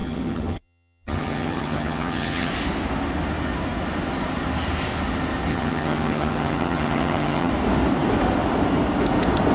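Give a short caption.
A train made up of several locomotives rolls past at moderate speed.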